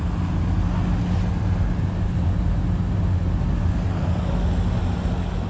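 Carrier heat pump outdoor unit running in heating mode: a steady low compressor hum under the even air rush of its condenser fan, easing off slightly near the end.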